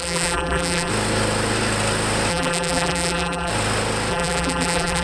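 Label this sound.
lawn mower engine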